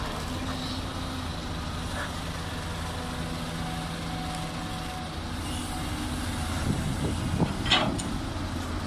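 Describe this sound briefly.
Doosan DX225LC crawler excavator's diesel engine running under load, its note swelling as the hydraulics work to dig and swing loads of soil into a dump truck.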